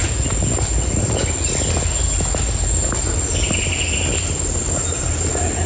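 Insects singing in a steady, high-pitched continuous drone, with a brief lower buzz joining about halfway and a low rumble underneath.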